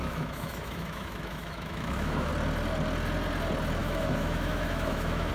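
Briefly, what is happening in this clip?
Massey Ferguson 375 tractor's four-cylinder diesel engine running under heavy load as the tractor is driven to work its way out of a muddy ditch.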